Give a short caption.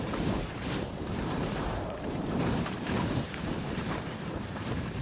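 Wind buffeting the microphone of a camera worn while skiing fast downhill, with the skis hissing over the snow; the rush swells and drops.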